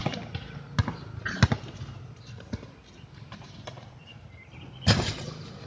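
Basketball bouncing on a hard outdoor court: a few separate thuds at uneven intervals, the loudest about five seconds in.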